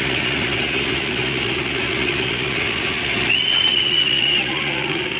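Tractor diesel engines running steadily, with a high steady whistle lasting about a second beginning about three and a half seconds in.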